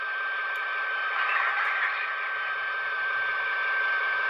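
HO-scale EMD GP35 model's Paragon 4 sound decoder playing a diesel locomotive running sound through its small onboard speaker, with a steady high tone under it and a brief hiss about one and a half seconds in.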